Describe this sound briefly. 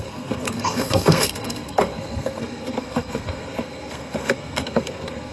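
Handling noises from a thin plastic 6-litre bottle on a wooden table as it is turned, marked with a pen and measured with a tape measure: scattered clicks and crinkles.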